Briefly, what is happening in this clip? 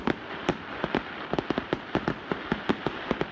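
Fireworks crackling.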